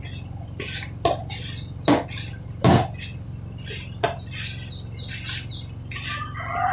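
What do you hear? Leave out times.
Hands tossing and squeezing wet chicken pieces in flour in a plastic bowl: irregular scrunching and rustling, with a few knocks against the bowl.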